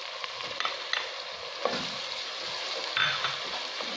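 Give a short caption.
Onions frying in oil in a pot, sizzling steadily, as tomato is tipped in and stirred with a wooden spoon; the spoon gives short scrapes and knocks against the pot.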